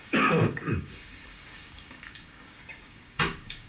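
A man coughing: one loud cough with a falling pitch about a third of a second in, a smaller one right after it, and a shorter cough or throat-clear near the end.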